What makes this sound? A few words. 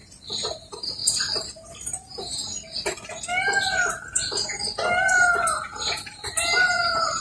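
chicken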